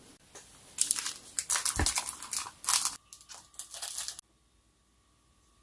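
Plastic lunch boxes being set and shifted inside a foil-lined insulated lunch bag: faint crinkling of the bag's lining and light plastic clicks in short spells, with one soft knock about one and a half seconds in. The sound cuts off abruptly about four seconds in.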